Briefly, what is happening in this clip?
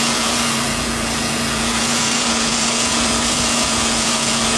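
R22 walk-in cooler condensing unit running steadily: a constant compressor hum under the air noise of the condenser fan. It is running on high head pressure through a dirty condenser coil.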